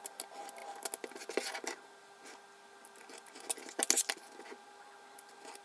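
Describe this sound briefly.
Craft knife drawn along a steel ruler in short strokes, cutting strips of kraft foam board on a cutting mat, with scattered clicks and taps as the ruler and cut pieces are handled and set down.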